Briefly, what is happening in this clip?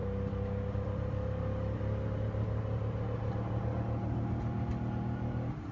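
Car engine heard while driving.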